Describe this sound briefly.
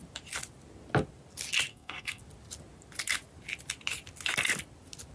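Thin plastic compartment cups of glossy slime being squeezed and emptied by hand, with the slime squishing, giving an irregular stream of sharp crackles, clicks and squelches.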